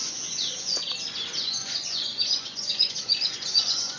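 Several birds chirping: a dense run of quick, high notes that grows busier over the last second or so.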